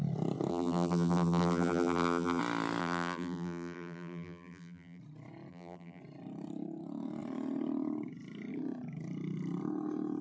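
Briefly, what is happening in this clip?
Small motorcycle engines of homemade trail bikes running and revving up and down as they ride across a rice field, some laden with sacks of unhusked rice.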